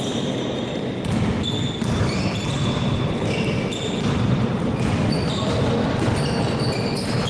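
Basketball being played on an indoor court: many short, high-pitched sneaker squeaks on the floor, with the ball bouncing and players moving.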